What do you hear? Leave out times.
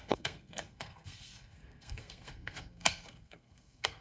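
Small screwdriver taking out laptop motherboard screws: scattered light clicks and taps of the bit, screws and tools against the plastic chassis and board.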